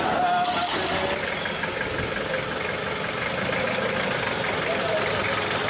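Mitsubishi ambulance van's engine running at low speed as it moves off, with people's voices nearby and a short burst of noise about a second in.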